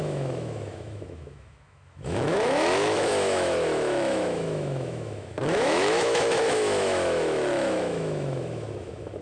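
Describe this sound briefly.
BMW E39 M5's S62 V8 blipped through a header-back exhaust with an X-pipe and four resonators: about seven sharp revs from idle.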